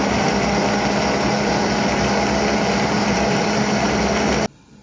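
Electric countertop blender running at full speed, a loud steady motor whine with a low hum, as it purées a liquid mix of buttermilk, gram flour, tomato and spices. It cuts off abruptly near the end.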